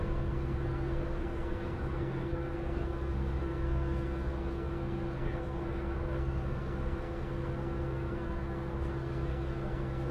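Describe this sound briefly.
Open car ferry's engines running steadily under way.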